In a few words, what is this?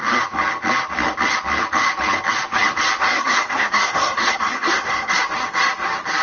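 hand saw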